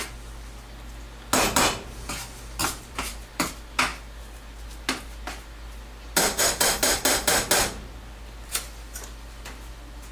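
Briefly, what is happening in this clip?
A metal hand utensil mixing mashed potatoes in a metal saucepan, knocking against the pot. There are scattered knocks.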